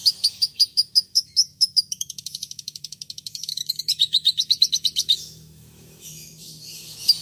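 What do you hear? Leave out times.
Fischer's lovebird giving a few sharp single tick notes.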